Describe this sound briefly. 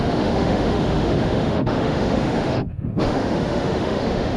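Steady noise of surf breaking and washing over the shallows, with wind buffeting the microphone.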